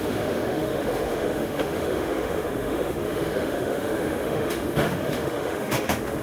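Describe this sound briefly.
Handheld butane torch burning with a steady rushing roar as its flame scorches pine log slices.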